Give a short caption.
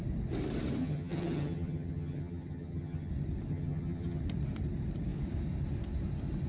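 Steady low rumble of the vehicle cabin, as with the engine running, with several short clicks and rustles from plastic USB connectors being handled and plugged together.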